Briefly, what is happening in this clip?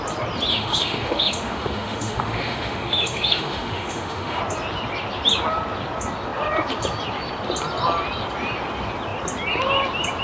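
Wild songbirds calling and singing.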